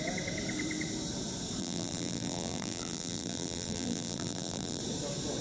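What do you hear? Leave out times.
Steady, high-pitched insect chorus.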